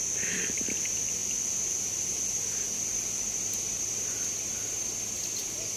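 Insects droning steadily in one high-pitched tone, with a faint voice and a few soft ticks about half a second to half a second in.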